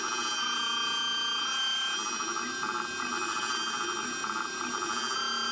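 CNC trim-router spindle running with a steady high whine while a 60-degree V-bit cuts lettering into red oak at a slow feed. Lower buzzing tones from the stepper motors shift and switch every second or so as the gantry changes direction.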